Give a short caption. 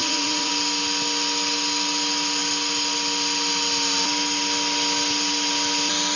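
A power sander's spinning disc grinding the thread wrapping off a wooden knife handle, its motor whining steadily with a hiss of abrasion.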